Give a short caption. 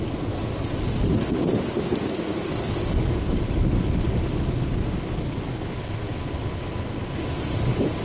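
Wind buffeting the camera microphone.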